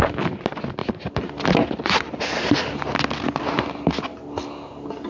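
Close handling noise: a string of knocks, clicks and rubs, loudest about one and a half seconds in, thinning out over the last few seconds above a faint steady hum.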